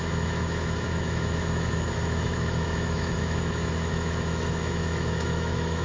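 A motor running at a faint, steady hum with no change in speed.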